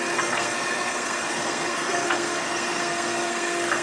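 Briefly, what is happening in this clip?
Okamoto surface grinder's hydraulic system running with a steady hum, the table traversing back and forth on step feed.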